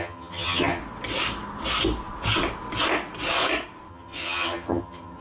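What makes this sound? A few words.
vegetable peeler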